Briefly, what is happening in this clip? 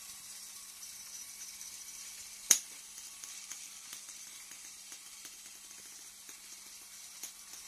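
LEGO 9V train running slowly around its track: a faint steady motor hum under a high hiss, with a few sharp clicks.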